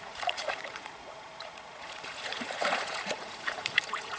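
Shallow river water running over stones, with small splashes and light clicks that grow busier in the second half.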